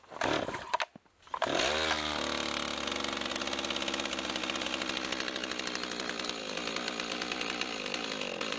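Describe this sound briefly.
Two-stroke gas chainsaw being pull-started: several short sputters.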